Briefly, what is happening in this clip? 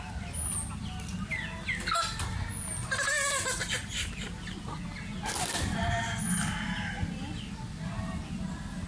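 Free-range chickens clucking in short scattered calls.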